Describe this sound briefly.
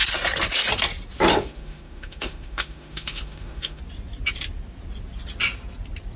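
Handling noises.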